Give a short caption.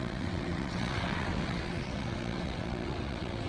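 Loram rail grinder grinding the rail as it runs past.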